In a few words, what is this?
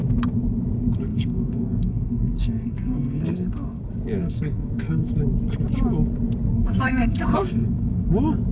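car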